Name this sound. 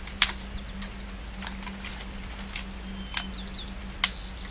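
twigs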